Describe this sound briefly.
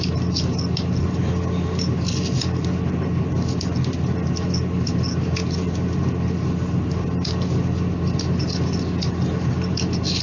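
A carving knife taking paring cuts in basswood: many short, crisp slicing clicks at an uneven pace. A steady low hum runs underneath.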